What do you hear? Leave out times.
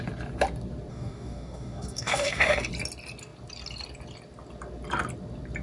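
Orange juice poured from a plastic jug into a glass jar.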